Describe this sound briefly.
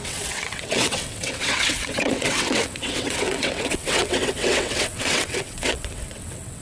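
Scissors snipping a piece of thin card with scattered clicks.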